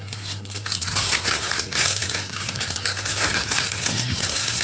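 Thin plastic bag crinkling and rustling as it is handled, a continuous run of small crackles.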